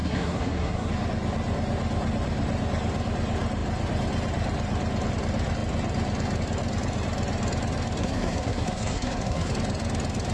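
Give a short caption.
Large marine diesel engine of a river ferry, a Mitsubishi rated at 926 hp, running steadily at a loud, even level with a strong low hum.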